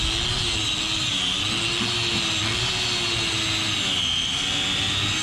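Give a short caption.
Corded angle grinder with a wire wheel running against the sheet-metal seam of a car's inner fender and frame rail, stripping factory seam filler back to bare metal around a crack.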